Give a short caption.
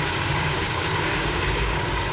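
Mount Washington Cog Railway steam locomotive climbing the grade as it pushes its coach, a steady rush of exhaust and hissing steam that fades slightly as it moves away.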